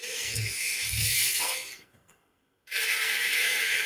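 A person breathing close to the microphone: two slow, hissing breaths of about two seconds each, with a short silence between them.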